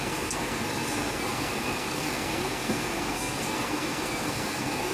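Yurikamome 7300-series rubber-tyred automated guideway train running, heard from inside the front of the car: a steady rumble of running noise with a few faint ticks.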